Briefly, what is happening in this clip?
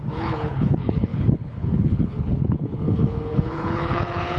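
Renault rally car's engine pulling hard on a gravel stage, its pitch climbing and dropping at each gear change.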